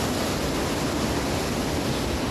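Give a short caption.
Waterfall, water rushing and splashing as a steady, even hiss-like rush.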